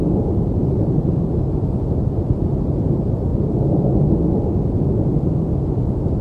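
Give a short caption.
A looped recording of a 32 Hz low-frequency signal, pitch-shifted up two octaves so that it can be heard.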